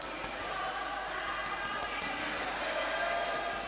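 A few sharp knocks from the boxers in the ring, the two clearest about two seconds apart, over voices carrying in a large hall.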